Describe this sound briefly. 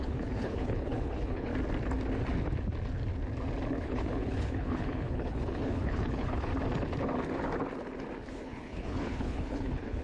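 Mountain bike descending a rough dirt trail: steady wind rush on the bike-mounted or helmet camera's microphone.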